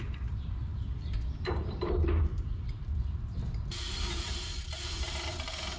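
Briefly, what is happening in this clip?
Manual chain hoist being hauled by its hand chain, the chain rattling through the hoist and the ratchet clicking in several spells, with metal knocks in between, while it carries the weight of a diesel engine block.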